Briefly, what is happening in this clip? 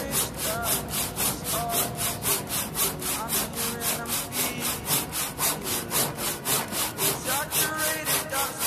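Carl Schlieper "Tjap Mata" hand saw cutting through a 10 x 15 cm factory-processed timber block, in a fast, even rhythm of saw strokes.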